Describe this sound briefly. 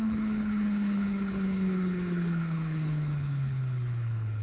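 BMW S1000R inline-four engine cruising at steady revs.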